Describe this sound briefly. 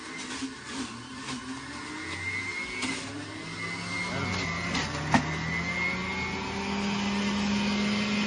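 Breville centrifugal juicer's motor running while celery and greens are fed through it.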